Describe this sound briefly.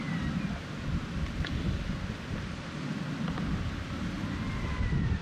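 Wind buffeting the microphone: a steady, gusting low rumble. A few faint high chirps and light clicks sound through it.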